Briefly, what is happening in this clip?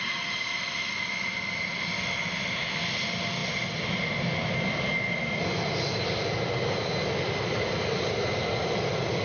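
F-16C Block 52 Fighting Falcon's turbofan running at taxi power: a steady high whine over a rushing roar.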